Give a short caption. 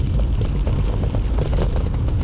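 Wind buffeting a ride camera's microphone in a constant heavy rumble, mixed with the rattle and knocks of a mountain bike running fast down a rough, rocky trail.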